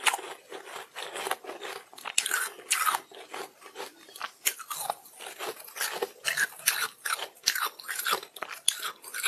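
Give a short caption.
Close-miked crunching and chewing of shaved ice.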